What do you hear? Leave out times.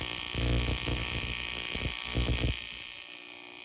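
AC TIG welding arc on cast aluminum and 6061, run at 60 Hz AC frequency with a helium-argon shielding mix.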